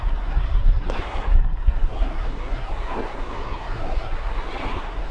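Wind buffeting the microphone over the steady wash of waves on a lakeshore, with a heavy rumble underneath.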